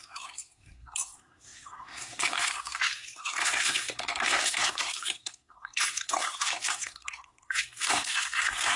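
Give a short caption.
Live fish thrashing in a plastic bucket of water: irregular splashes and drips.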